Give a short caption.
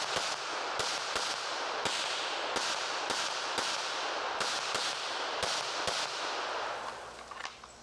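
A shot-timer beep.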